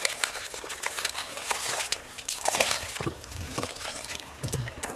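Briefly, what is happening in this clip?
A hooked brown trout splashing at the surface of a fast river.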